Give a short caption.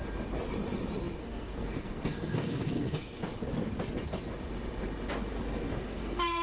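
Express train running on the rails, heard from inside a passenger coach as a steady rumble of wheels on track.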